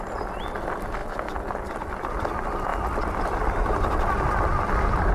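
Riding noise on a Super73 fat-tyre e-bike: wind rushing over the microphone and tyre rumble, with scattered small rattles, getting louder toward the end.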